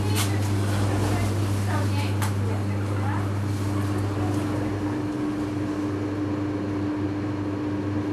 Piatkowo, Chata Polska convenient store - sliding door entrance filter
standing between two sets of sliding door under a big air conditioner. when the doors were closed, they tightly sealed the sounds from inside the store and from the street on the other side. you can only hear the isolated drone of the air conditioner. as soon as the doors slide open all kind of sounds gush into the small space. crying children, customers, cash registers, clutter of the shopping carts, barking dog, passing cars, steps.
Poznan, Poland, 25 May 2014, ~09:00